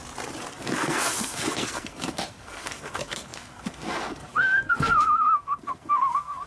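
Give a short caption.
Rustling and knocking of a handheld camera being carried about.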